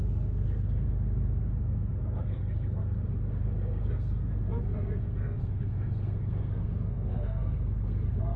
On the ferry from Kiel to Oslo. On the sundeck in the early evening. The constant deep drone sound of the ship motor and a conversation of a group of german men on a a table nearby.
international sound scapes - topographic field recordings and social ambiences